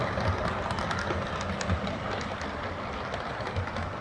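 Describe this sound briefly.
00 gauge model HST running along the layout's track: a steady rolling rush of wheels and motor on the rails.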